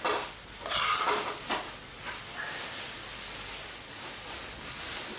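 A steel spoon scraping and scooping thick carrot halwa out of a pressure cooker onto a plate. There are a few sharp scrapes in the first two seconds, then a steadier, softer rustling hiss.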